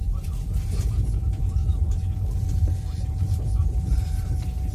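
Steady low rumble of a moving passenger train as heard inside the carriage, wheels running on the track, with a faint steady hum over it.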